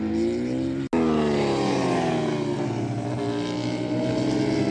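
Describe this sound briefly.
MotoGP race motorcycles passing at speed on the track, one after another. The engine note climbs through the gears and drops back again and again.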